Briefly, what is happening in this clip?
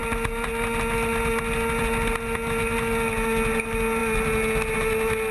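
Traxxas Spartan RC boat's brushless electric motor whining, heard from a camera riding on the hull.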